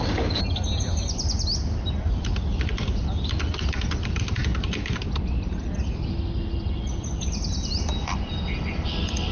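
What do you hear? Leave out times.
Typing on a mechanical computer keyboard.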